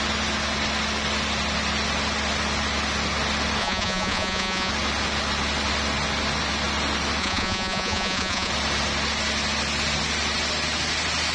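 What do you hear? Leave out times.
Log band saw running steadily as its blade cuts lengthwise through a rain tree (trembesi) log, a constant mechanical drone with a steady hum.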